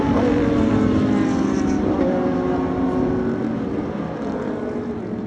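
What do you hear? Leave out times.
SUPER GT race car engines.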